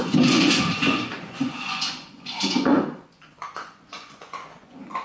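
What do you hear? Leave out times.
Hard plastic treat-dispensing toy knocked about on a wooden floor by two dogs.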